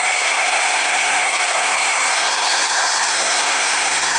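Compressed air at 50 PSI blasting from a blow-gun nozzle into a small 3D-printed air turbine, a loud steady hiss with faint high steady tones running through it. The turbine is driving a 6-volt motor as a generator.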